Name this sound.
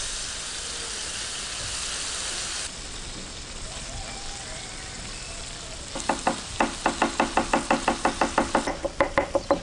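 frying food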